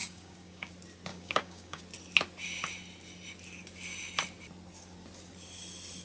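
Scattered light clicks and taps of kitchen handling, the sharpest about two seconds in, with a few brief rustles, over a low steady hum.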